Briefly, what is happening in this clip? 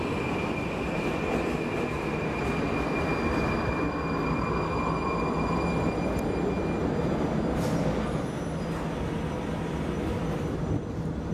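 Prague metro 81-71M train braking into the station.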